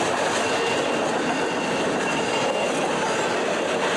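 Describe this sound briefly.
Double-stack intermodal freight train passing at speed.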